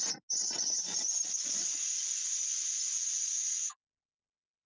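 Loud, harsh hiss of microphone noise coming through an online call, brightest in the treble. It breaks off briefly near the start, then runs on and cuts off suddenly about four seconds in, as if the audio were muted or gated.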